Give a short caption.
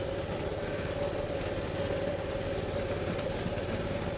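Baja 200cc minibike's small single-cylinder engine running at a steady, even speed while the bike rolls across grass.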